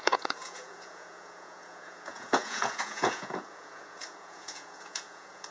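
Handling noise from a handheld camera being moved and gripped: a few sharp clicks, then a second or so of rubbing and scraping about two and a half seconds in, then a few light ticks.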